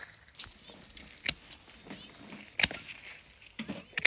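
A run of about six sharp clicks at uneven intervals, most of them followed by a brief high, thin ring.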